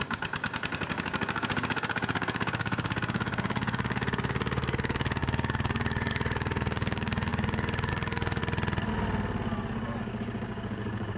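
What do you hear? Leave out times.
Single-cylinder diesel engine of a walk-behind two-wheel tractor running hard under load, its firing fast and even, as the tractor strains to pull its loaded trailer through deep mud.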